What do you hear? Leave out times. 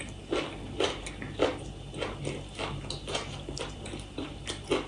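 Close-up chewing of crispy deep-fried mackerel bones.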